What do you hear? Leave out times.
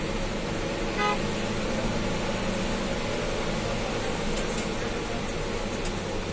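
Bus engine and road noise heard from inside the moving bus, the engine note shifting as it drives.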